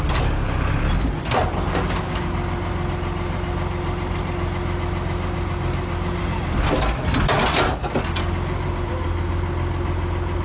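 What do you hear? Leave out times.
Farm tractor engine running steadily at low revs, with a few short knocks and rattles.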